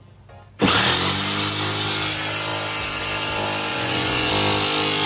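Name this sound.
jigsaw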